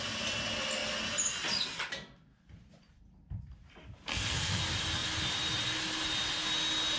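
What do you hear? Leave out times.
Cordless drill with a 3/16-inch bit drilling two pilot holes up through the drywall ceiling into the joists, for lag screws.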